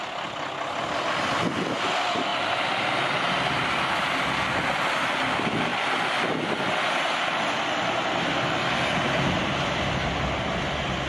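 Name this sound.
diesel engine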